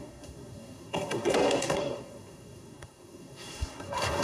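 Window sash and its latch hardware being handled: a click, then a sliding rub with a thunk about one and a half seconds in, faint ticks, and a couple of sharp knocks near the end.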